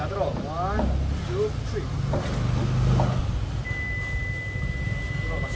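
Voices talking and exclaiming briefly over a continuous low rumble. A steady high-pitched tone starts about three and a half seconds in.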